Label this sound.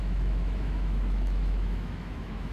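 rumble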